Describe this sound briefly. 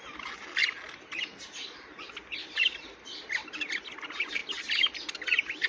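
Caged budgerigars chattering: dense runs of short chirps and warbles, coming in bursts with brief lulls.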